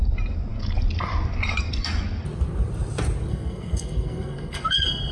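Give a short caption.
A metal fork clicking and clinking against a plate as a baby monkey is helped to eat.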